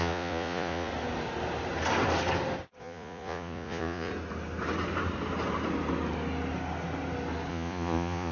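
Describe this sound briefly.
Tata Hitachi hydraulic excavator's diesel engine running steadily while it digs, with a few sharp clanks and scrapes. The sound breaks off for a moment several times.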